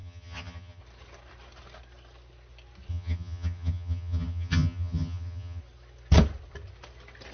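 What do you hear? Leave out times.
A knife cutting through thick collard stalks at the plastic lid of a bucket.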